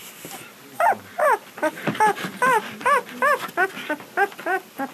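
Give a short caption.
Two-week-old German Shepherd puppies whimpering.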